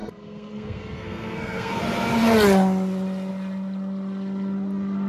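Rally car passing at speed on a dirt stage: its engine note grows louder as it approaches, is loudest about two and a half seconds in, drops in pitch as it goes by, then holds a steady note as it pulls away.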